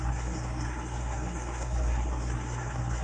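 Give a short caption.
Steady electrical hum with a faint, even hiss, the background of a powered-up radio bench between transmissions.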